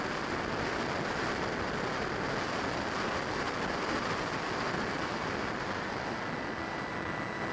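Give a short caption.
Steady rush of air and ducted-fan noise on the onboard camera of a Freewing F-35 70 mm electric ducted-fan jet in flight.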